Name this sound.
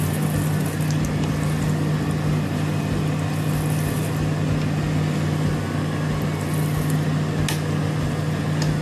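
hum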